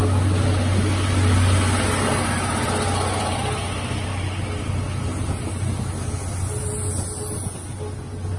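Brake van and 14-series passenger coaches of a steam-hauled train rolling past close by: a steady rumble of wheels on the rails under a strong low hum, easing slightly toward the end.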